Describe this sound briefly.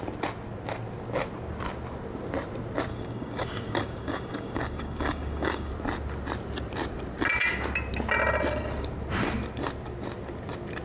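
Close-miked crunching and chewing of a raw cucumber stick: a running series of short, crisp crunches.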